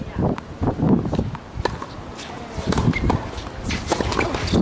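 A tennis ball bounced on a hard court ahead of a serve, followed by the racket striking the ball on the serve about four seconds in, over an uneven low rumbling.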